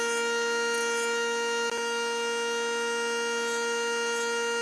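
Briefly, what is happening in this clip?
Industrial woodworking jointer running with a loud, steady whine from its spinning cutterhead while wood slices are fed across it.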